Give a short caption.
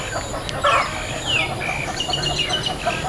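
Chickens clucking and a rooster crowing, with small birds chirping in between.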